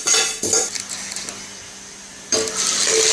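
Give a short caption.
Long metal spoon stirring and scraping whole spices and dried red chillies as they dry-roast in a non-stick pan, in runs of quick strokes with the seeds rattling against the pan.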